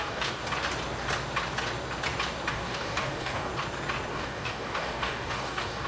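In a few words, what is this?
clicking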